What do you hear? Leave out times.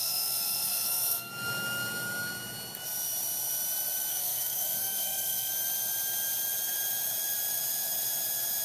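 Bryant 100,000 rpm high-speed spindle running on a test bench, a high whine rising slowly and steadily in pitch as the spindle is brought up in speed during its final run-off test.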